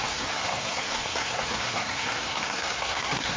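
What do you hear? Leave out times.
Pork kimchi stew boiling hard in a pot.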